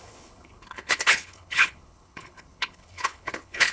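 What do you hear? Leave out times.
Metal pliers scraping, clicking and prying inside a 3D-printed PLA model engine block as pieces are pulled out of its cavities.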